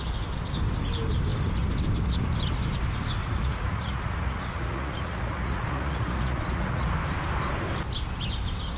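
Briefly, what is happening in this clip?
Open-field ambience: wind rumbling on the microphone, with small birds singing in quick high chirps that come in several bouts.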